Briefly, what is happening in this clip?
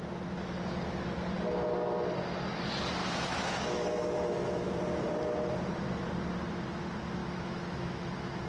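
CSX freight train's locomotive horn sounding three blasts across the river, the last the longest, over the steady low rumble of the passing train. Three short swells of rushing noise rise and fall over it.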